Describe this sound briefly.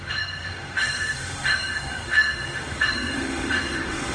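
Amtrak passenger train slowing to a stop alongside the platform.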